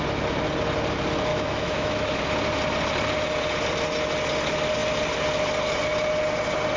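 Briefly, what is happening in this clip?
Diesel engine of a 2007 Sterling LT9500 Vactor truck idling steadily, with a constant whine over the engine note.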